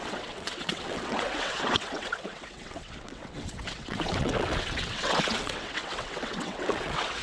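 River water splashing and sloshing close by, in irregular bursts over the steady rush of the current.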